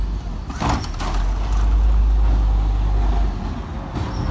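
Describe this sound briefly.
Crane Carrier LET1 garbage truck's diesel engine running, its low rumble rising and easing.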